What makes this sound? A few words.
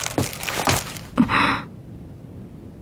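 knocks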